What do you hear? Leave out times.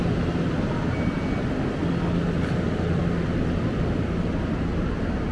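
Steady low hum of a Nankai electric commuter train standing at the platform, with a low droning tone that drops out and comes back a few times.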